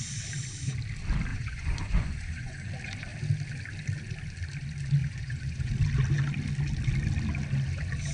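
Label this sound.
scuba bubbles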